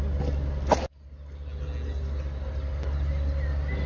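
A steady low machine hum. About a second in there is a sharp click, after which the sound cuts out almost completely and fades back up over the next second.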